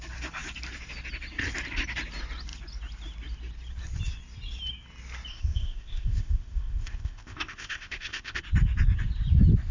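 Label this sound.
dog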